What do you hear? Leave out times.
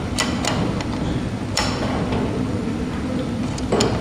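A handful of sharp, isolated clicks.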